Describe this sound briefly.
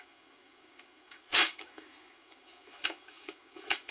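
Stampin' Up! paper trimmer being used to score cardstock.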